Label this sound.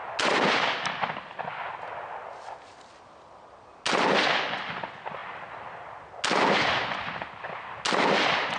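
shotgun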